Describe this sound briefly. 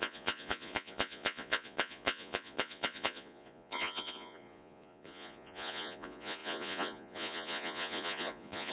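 Chipping hammer knocking slag off a fresh stick-weld bead on steel tubing.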